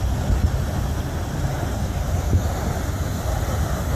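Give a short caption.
Steady rushing of the Merlion fountain's water jet splashing down into the bay, with a few brief thumps.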